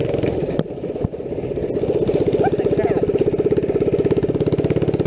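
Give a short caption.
Small engine of a ride-on vehicle running while it is driven.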